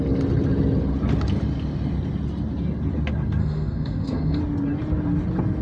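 Road traffic: vehicle engines running steadily with the rumble of the road, and one engine's pitch rising slightly in the second half.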